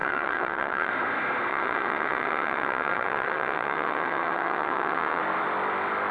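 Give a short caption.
A Honda CBX 250 Twister's single-cylinder four-stroke engine heard from on board at speed, with heavy wind rush on the microphone.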